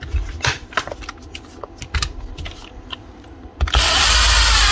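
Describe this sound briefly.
Light clicks and taps of a cordless drill being handled.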